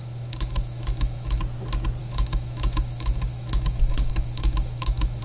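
Cherry MX Green clicky mechanical keyboard switch pressed over and over, giving a sharp click roughly every half second that starts just under half a second in.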